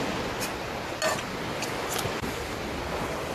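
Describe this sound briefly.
Eating utensils clinking against a metal pot.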